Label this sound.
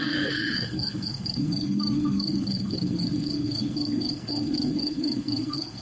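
cricket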